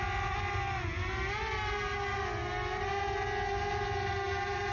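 Small quadcopter drone's propellers whining steadily, the pitch dipping and rising briefly about a second in and again a little later as the motors change speed to manoeuvre.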